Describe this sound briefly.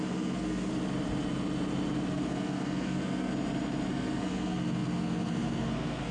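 Wood-Mizer LT35 portable band sawmill running, its engine driving the band blade through a Douglas fir cant. The engine's note holds steady.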